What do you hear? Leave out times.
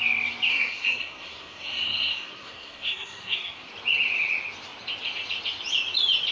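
Dawn chorus of songbirds.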